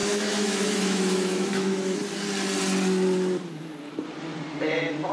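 W Series Tatuus single-seater race cars with turbocharged four-cylinder engines running at high revs past the grandstand. The steady engine note builds, then cuts off abruptly about three seconds in. Spectators' voices follow near the end.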